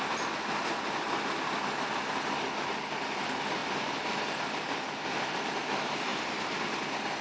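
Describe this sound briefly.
Diesel engines of a fire engine and ladder truck running at idle, a loud steady drone without a break.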